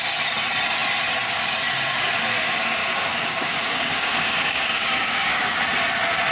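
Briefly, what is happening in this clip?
LNER A4 Pacific steam locomotive 60007 Sir Nigel Gresley running past, a steady mechanical noise that grows louder as it comes close.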